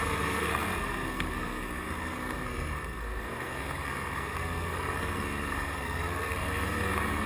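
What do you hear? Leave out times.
Paramotor engine and propeller running.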